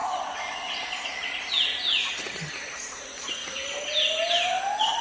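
Wild forest songbirds calling in clusters of quick, high, downward-sweeping chirps, with a long lower whistle that rises and then holds steady about two-thirds of the way through.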